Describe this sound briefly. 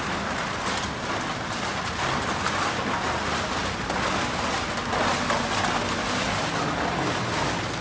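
Loose aluminum cans clattering as they are tipped out of plastic bags into a steel hopper and carried up a conveyor belt: a dense rattle of many small metal knocks.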